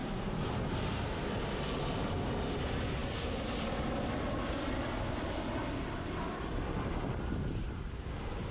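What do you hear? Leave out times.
McDonnell Douglas MD-11F freighter jet passing low overhead on landing approach, gear down.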